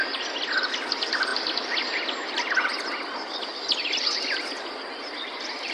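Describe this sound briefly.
Woodland ambience: many birds chirping in short, quick falling calls over a steady even hiss.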